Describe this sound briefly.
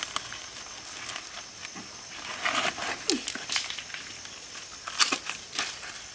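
Scattered rustling, crinkling and light clicks of a coiled plastic hose and woven plastic basket being handled and lifted onto a person's back, with shuffling on loose creek-bed stones.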